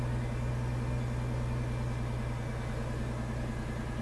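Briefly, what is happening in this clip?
A cargo van's engine idling steadily, a low even hum.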